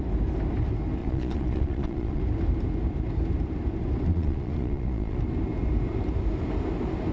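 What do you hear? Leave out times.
Cabin noise inside a Boeing 747-400 rolling out on the runway after touchdown: a loud, steady rumble of the landing gear on the runway mixed with engine noise.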